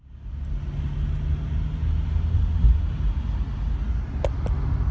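Steady low rumble of engine and road noise inside a moving camper van's cab, fading in at the start. Two short clicks about four and a half seconds in.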